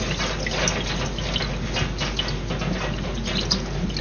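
Water dripping and trickling inside an opened drawer-type dishwasher, its wash interrupted, with many small faint ticks of drops.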